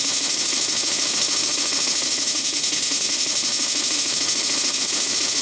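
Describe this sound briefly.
A 3-inch scale Garrett traction engine running on compressed air, its crankshaft, eccentrics and Stephenson's link valve gear clattering in a rapid, steady beat. Air hisses and puffs straight out of the cylinder ends, which are open to the atmosphere because no drain cocks are fitted.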